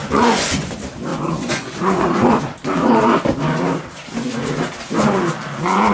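Belgian Shepherd (Groenendael) puppies growling in rough play, a string of short growls about one a second.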